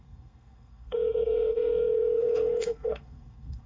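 Telephone ringback tone heard through a smartphone's speakerphone while an outgoing call rings: one steady ring about two seconds long, starting about a second in, followed by a short blip.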